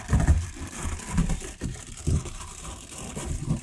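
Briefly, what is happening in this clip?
Crackling, scraping and knocking as a parchment-paper-covered backing plate is pulled free of cured fiberglass resin and handled, with many irregular knocks throughout.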